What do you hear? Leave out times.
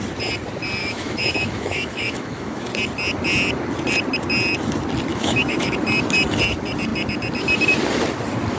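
Handheld metal-detecting pinpointer beeping in short, rapid bursts of one steady high tone, starting and stopping as its tip is worked through the dug soil and finds the target.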